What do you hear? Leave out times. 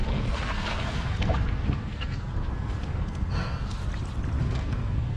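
Wind buffeting the microphone over water sloshing around a cast net full of mullet as it is gathered up in shallow water.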